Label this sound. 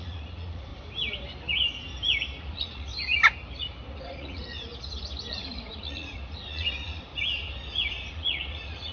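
robin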